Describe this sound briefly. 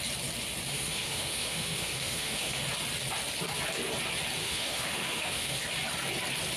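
Kitchen tap running steadily into a plastic basin as leafy greens are rinsed under the stream.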